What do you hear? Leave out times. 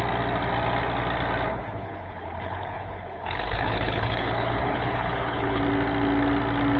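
Tractor's diesel engine running under load while its front loader works.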